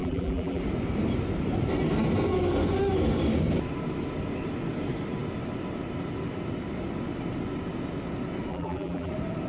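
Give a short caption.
Subway train running through a station, heard from inside the car.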